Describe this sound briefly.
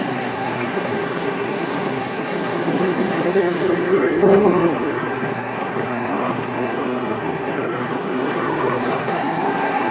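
Supermax Rebel vertical machining center running with a steady whine.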